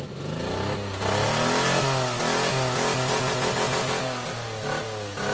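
Mini truck engine running and being revved up and down several times, just brought back to life after sitting for nearly two years and sounding new.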